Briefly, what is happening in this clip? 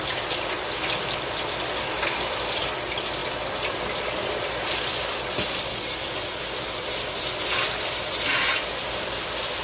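Kitchen faucet running steadily into a stainless steel sink, the stream splashing over raw mullet pieces as they are rinsed and rubbed clean by hand.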